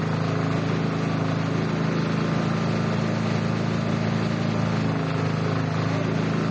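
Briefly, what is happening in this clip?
Multi-purpose chopper-shredder machine running steadily, a constant drone that holds one pitch throughout.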